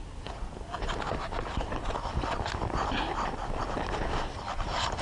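Close rustling, scraping and clicking with a few sharp knocks, starting about half a second in: handling noise of a cyclist's clothing, gloves and gear rubbing against a chest-mounted action camera as he stows his phone and takes hold of the handlebar.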